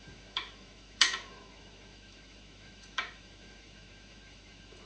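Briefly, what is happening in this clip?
Four sharp clicks from tools and parts being handled while the motorcycle's cooling system is reassembled. The first and third are the loudest, and each has a short ringing tail.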